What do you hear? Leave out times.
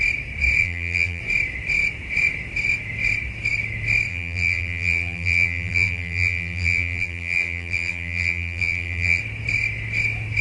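Cricket chirping.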